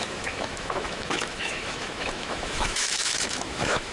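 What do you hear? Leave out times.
A few short crinkles and taps as a non-stick barbecue grill sheet is handled and laid over a small camp grill's grate.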